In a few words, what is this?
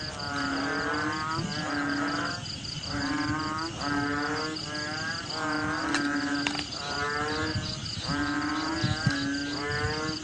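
animal calls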